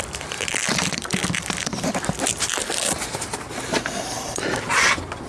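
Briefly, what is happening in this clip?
Camera handling noise: irregular rubbing, scraping and small knocks as the camera and its loosely mounted clip-on wide-angle lens are handled.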